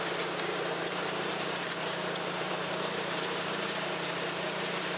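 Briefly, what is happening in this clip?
A small engine running steadily, with shovels scraping and clinking in wet concrete.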